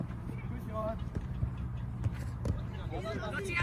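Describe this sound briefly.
Shouts and calls from players on a football pitch, heard at a distance.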